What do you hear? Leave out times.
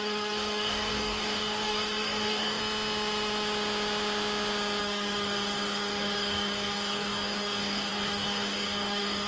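Radio-controlled scale Hughes 500E model helicopter's motor and rotors running at a steady pitch while it hovers, heard very loud from a camera mounted on the helicopter itself.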